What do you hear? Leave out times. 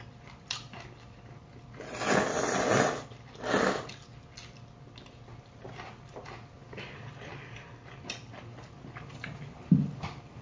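Close-miked slurping of instant ramyun noodles.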